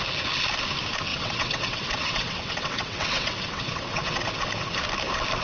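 Mountain bikes rolling along a forest trail strewn with dry leaves: a steady hiss of tyres with scattered small clicks and rattles.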